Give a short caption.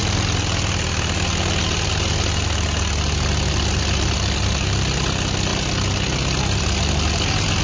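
Tractor diesel engines running steadily under heavy load as two tractors, a New Holland 3600-2 and a Swaraj, pull against each other in a tug-of-war.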